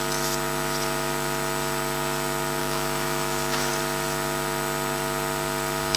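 Steady electrical mains hum with a stack of evenly spaced overtones, unchanging throughout, over a faint hiss. There is a tiny tick or two near the end.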